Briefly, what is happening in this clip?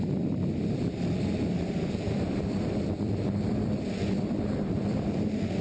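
DJI F550 hexacopter's brushless motors and propellers humming steadily in flight, heard close up from a camera on the frame with wind noise. The pitch of the hum dips and rises slightly as the throttle changes.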